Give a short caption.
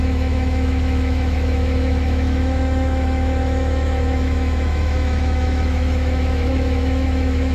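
Flatbed tow truck's engine running with the PTO engaged, driving the hydraulic winch that pulls a car up the tilted bed.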